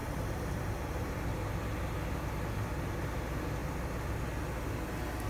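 Farm tractor engine running steadily, heard from inside the cab: an even low rumble with a steady hiss over it.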